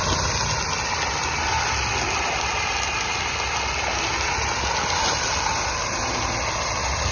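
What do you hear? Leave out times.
A few crunching steps on gravel.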